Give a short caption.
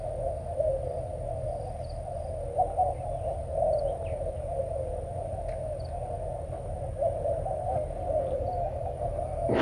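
Steady chorus of wildlife along a river.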